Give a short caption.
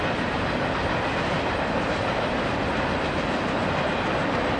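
Freight cars of a mixed freight train rolling steadily past on steel rails: a continuous, even rumble of wheels on track.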